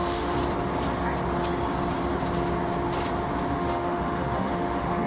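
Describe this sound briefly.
Electric train running, heard from inside the car: a steady motor hum over the rumble of wheels on rail, with a few light clicks.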